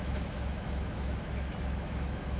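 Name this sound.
car engine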